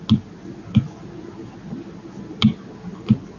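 Four light clicks of a stylus tapping on a tablet's glass screen, unevenly spaced over about three seconds.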